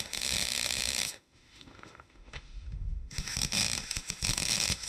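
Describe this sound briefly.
Wire-feed welder arc crackling in long steady runs.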